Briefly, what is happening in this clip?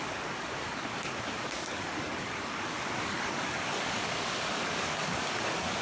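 Fast mountain stream rushing over rocks, a steady wash of water that grows louder and fuller as the recorder comes up to the bank.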